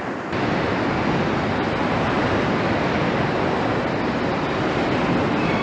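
Steady rushing noise of transmission assembly-line machinery, starting abruptly about half a second in. A few faint high tones join near the end.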